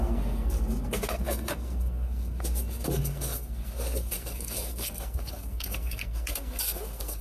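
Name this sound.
ratchet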